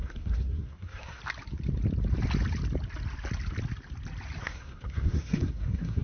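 Feet and hands splashing and squelching in shallow muddy water, in irregular bursts, over a steady low rumble.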